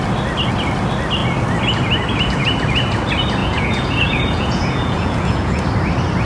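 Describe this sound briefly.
Birds chirping in the background.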